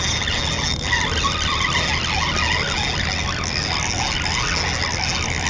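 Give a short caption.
Fishing reel being cranked to bring in a hooked bass, a steady whir.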